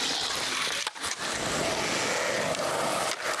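Skateboard wheels rolling over concrete: a steady rolling rush, broken briefly a couple of times by short clicks and gaps.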